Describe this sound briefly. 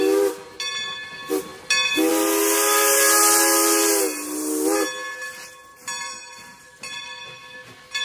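Baldwin 2-8-0 steam locomotive's chime whistle blowing the grade-crossing signal, long, long, short, long, with steam hissing on the last blast.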